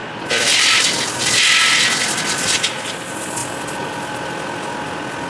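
Raw shelled peanuts rattling and pouring as they are tipped from a plastic tub into the steel bowl of a wooden ghani oil press. The rattle is loudest for about two seconds shortly after the start, then goes on as a lighter trickle.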